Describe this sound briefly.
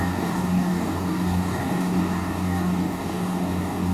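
Kubota DC-70 rice combine harvester running steadily while it harvests rice, its engine and machinery giving a constant low drone.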